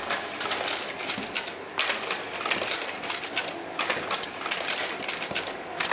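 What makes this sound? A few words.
slide projector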